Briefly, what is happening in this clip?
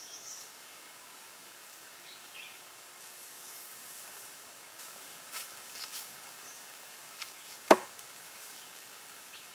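Outdoor ambience.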